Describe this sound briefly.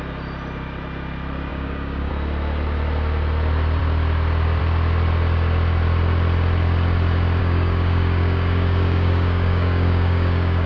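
Honda Click i scooter's small single-cylinder engine running steadily while riding.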